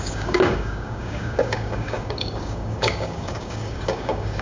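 Scattered light clicks and knocks of a new NGK ignition coil being handled and slid down into the spark plug well, the sharpest about half a second in, over a faint low hum.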